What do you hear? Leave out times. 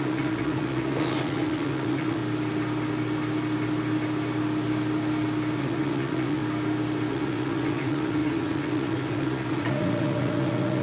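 Microwave oven running with a steady hum while it cooks a bowl of oats.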